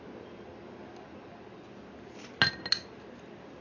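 A hot glue gun set down on the craft table: two quick clinks close together about two-thirds of the way in, each with a short ringing note.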